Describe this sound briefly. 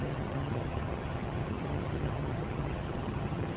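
Wind blowing across the microphone: a steady rushing noise with low buffeting.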